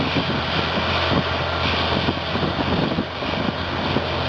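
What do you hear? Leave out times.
Caterpillar D11N bulldozer's C27 ACERT V12 diesel engine running steadily under load as the dozer pushes a pile of dirt, with a strong low drone.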